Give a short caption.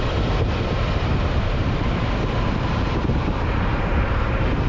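Suzuki V-Strom 650 XT's 645 cc V-twin engine running at road speed under a steady rush of wind. The engine's pitch drifts slowly up and down.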